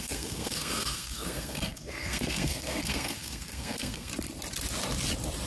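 Irregular crackling, scraping and rustling of soil and leaf litter being dug and pulled away by hand around a bamboo shoot.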